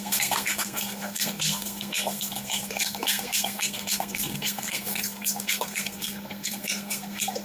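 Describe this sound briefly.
Close-miked eating sounds: chewing and mouth smacking with many sharp wet clicks at an irregular pace, over a steady low hum.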